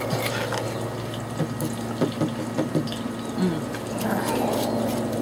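Hot oil in an electric deep fryer bubbling with a steady sizzle, with a few light clicks from the batter bowl.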